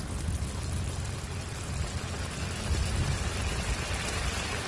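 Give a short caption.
Spiced fish-curry gravy simmering and sizzling in an iron kadai, a steady bubbling hiss with a low rumble underneath and a few light clicks.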